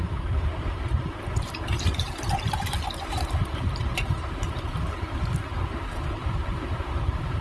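Thick boiled milk pouring from a steel bowl into an unglazed clay pot, trickling and splashing, with the splashes busiest from about a second in to the middle. A low steady rumble runs underneath.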